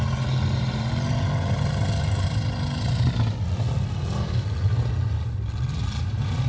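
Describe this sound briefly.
Demolition derby cars' and trucks' engines running and revving together, a loud steady drone whose pitch rises and falls.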